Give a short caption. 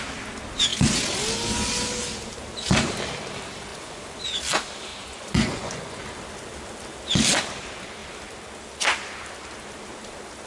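Shogun 19-shot hummer cake firing.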